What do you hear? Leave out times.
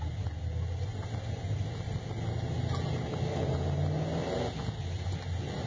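Chevrolet Caprice's engine and exhaust heard from inside the cabin while driving: a low steady rumble whose note rises several times as the car accelerates.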